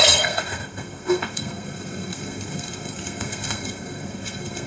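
A metal cake tin clanks sharply once with a short metallic ring, then a smaller knock about a second later, followed by faint light scrapes and clicks of a spatula spreading batter in the tin.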